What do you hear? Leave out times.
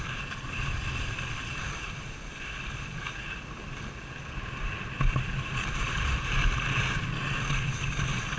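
Wind rushing over a helmet- or body-mounted action camera and skis hissing over packed snow during a downhill run, rising and falling with speed.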